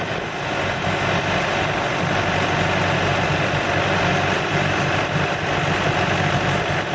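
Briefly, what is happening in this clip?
A 1990 JCB 1700B backhoe's Perkins four-cylinder diesel engine running steadily.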